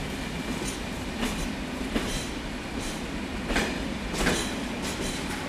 Gare, Strasbourg, France - ElectricTrain
Départ quai no4 du train à Destination de Lyon